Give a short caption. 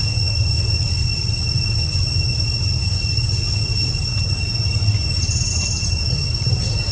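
Steady, high-pitched insect chorus of several unbroken tones, over a low steady rumble.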